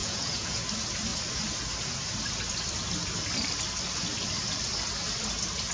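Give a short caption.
Steady hiss of running water, even and unbroken, brightest in its upper range, with a few faint ticks.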